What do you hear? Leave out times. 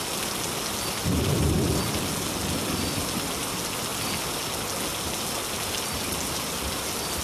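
Steady rain falling.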